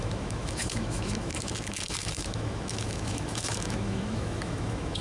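Plastic snack wrapper crinkling as it is handled close to the microphone, in short crackly bursts that are densest about two seconds in, over a steady low hum.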